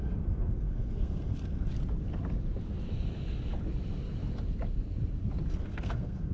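Steady low wind rumble on the microphone with water noise around a fishing kayak, and a few faint clicks and taps.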